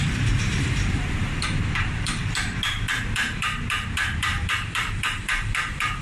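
Hammer striking a stainless steel tube clamped in a bench vise: sharp metallic taps, a few scattered ones at first, then a steady rhythm of about four a second from around a second in.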